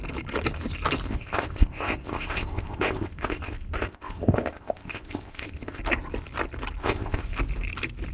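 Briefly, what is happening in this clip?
Close-miked chewing of a mouthful of carbonara tteokbokki (rice cakes and pasta in creamy sauce), many small wet mouth clicks close together.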